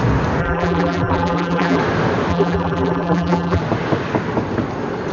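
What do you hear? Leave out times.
A road vehicle passing.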